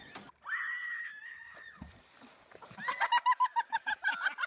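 A person screaming: one high cry held for about a second, then, after a short pause, a fast run of repeated high shrieks.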